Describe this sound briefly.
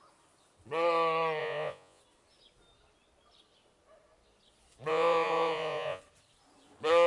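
Sheep bleating.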